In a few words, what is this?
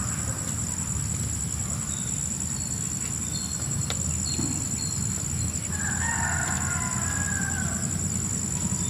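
rooster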